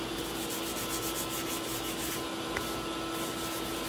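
Paper towel rubbed back and forth along a wooden ash gunstock, wiping on solvent to wet the grain, in runs of quick scrubbing strokes. A steady background hum runs underneath.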